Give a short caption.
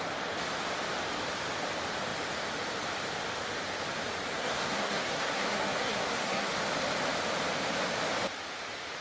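Steady rush of a mountain creek flowing over rocks, its level jumping abruptly up and down a few times.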